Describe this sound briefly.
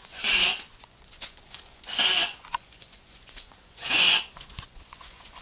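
Old dog with congestive heart failure coughing.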